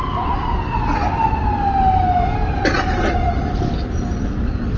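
An emergency-vehicle siren wail: it rises sharply, then falls slowly over about three seconds and fades away, over steady street traffic noise. A short knock sounds about three seconds in.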